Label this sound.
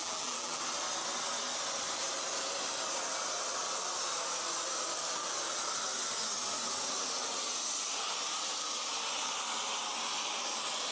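gas torch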